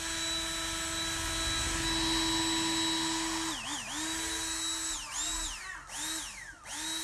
Sound effects > Other mechanisms, engines, machines
Máy Thỏi Không Khí - Air Blow Machine 2
Air blow machine. Record use iPhone 7 Plus smart phone 2026.01.20 16:35
air, blow, fast, machine